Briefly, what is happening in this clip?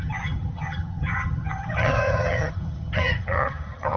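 Rabbit-hunting dogs giving voice on a chase.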